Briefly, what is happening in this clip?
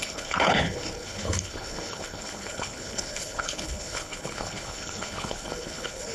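A pot of soup boiling on a gas stove, a steady bubbling.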